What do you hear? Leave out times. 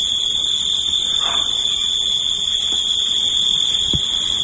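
Cicadas buzzing in one steady, unbroken high-pitched drone.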